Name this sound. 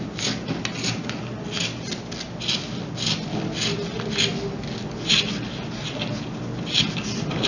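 scissors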